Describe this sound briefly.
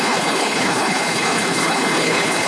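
R68 subway train standing at the platform.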